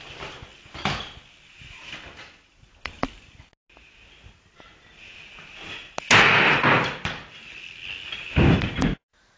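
BMX bike riding on a concrete floor: faint tyre noise with a couple of sharp clicks, then two loud impacts from the bike, about two-thirds of the way through and again near the end.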